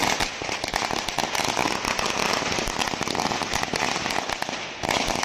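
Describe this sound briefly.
A long string of firecrackers going off in a rapid, continuous crackle of bangs.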